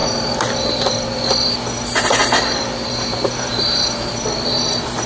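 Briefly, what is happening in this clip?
Crickets chirping in a steady, regular pulsing rhythm.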